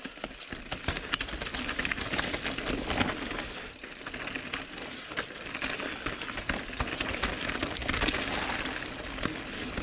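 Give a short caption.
Calibre Sentry full-suspension mountain bike descending a dirt downhill track at speed: tyres running over the ground with a steady rush, and the bike rattling and knocking over roots and bumps.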